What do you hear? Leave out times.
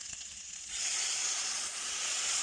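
Blended chile-and-tomato salsa poured over pork ribs in a hot pan.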